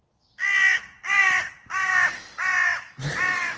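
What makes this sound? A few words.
crow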